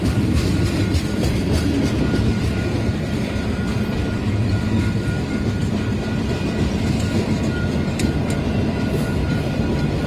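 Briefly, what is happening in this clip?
Freight cars rolling past at track speed, tank cars giving way to covered hopper cars, with the steady run of steel wheels on rail and their clacking over the rail joints.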